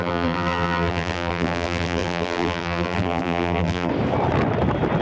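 Wind buffeting the microphone over the steady running engine of a motorcycle moving at road speed.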